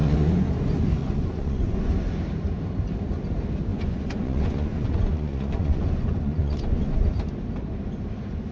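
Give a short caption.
Truck running on the road: steady low engine and road noise that swells and eases a little, with a few faint clicks.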